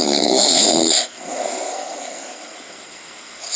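A sleeping man snoring loudly: one rattling snore on the in-breath lasting about a second, a softer breath out after it, and the next snore starting near the end.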